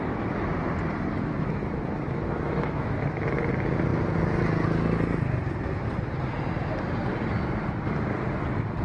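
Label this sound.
road traffic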